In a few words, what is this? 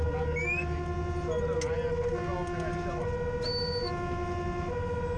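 siren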